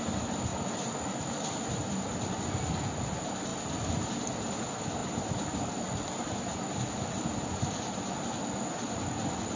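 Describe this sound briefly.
A steady high-pitched drone with a few faint soft knocks from the knitting needles and yarn being handled.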